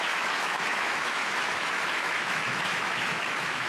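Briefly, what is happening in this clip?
Audience applauding.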